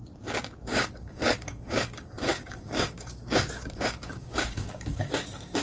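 A person chewing a mouthful of crunchy muesli, mostly puffed rice extrudate crisps in milk, close to the microphone: a steady crunch about twice a second.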